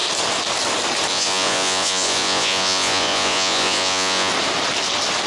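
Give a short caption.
Heavy rain, a steady downpour, with scattered sharp ticks over the constant hiss.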